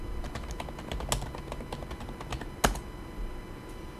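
Typing on a computer keyboard: an irregular run of key clicks, with one louder click a little under three seconds in.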